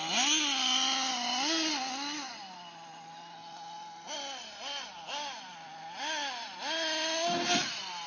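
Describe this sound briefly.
HPI Savage XL 5.9 RC monster truck's small two-stroke nitro engine being driven hard, its pitch rising sharply on the throttle and dropping back again and again, with short steady idling stretches in between.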